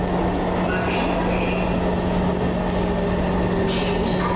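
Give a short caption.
Kawasaki Heavy Industries C151 metro train running through a tunnel and drawing into a station, heard from inside the car by the doors.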